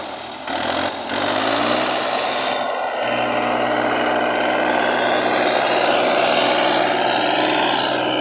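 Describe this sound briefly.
Mahindra 275 DI tractor's three-cylinder diesel engine working hard under load, pulling a sand-laden trolley out of soft sand ruts.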